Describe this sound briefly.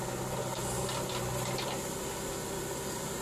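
JCB 3DX backhoe loader's diesel engine running steadily while the backhoe digs and swings, its note shifting briefly a couple of times, with a few short knocks scattered through.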